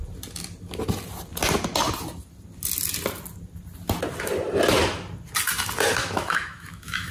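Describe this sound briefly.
Hands squeezing and handling soft plastic piping bottles of clay: irregular crinkling, creaking and clicking plastic noises, coming and going in short bursts.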